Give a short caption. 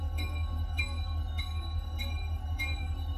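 EMD GP40-2 diesel-electric locomotive, its turbocharged 16-cylinder engine running with a low steady rumble as it rolls slowly past.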